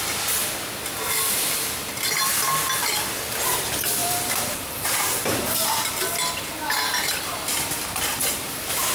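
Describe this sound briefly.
Metal water-bottle bodies and parts clinking and knocking against each other and the press fixtures as they are handled, with many sharp knocks and short metallic rings through a busy factory background.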